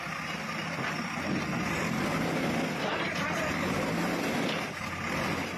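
Backhoe loader's diesel engine running and revving up under load as it raises its front bucket. There is a brief clatter of debris tipping into a dump truck about three seconds in.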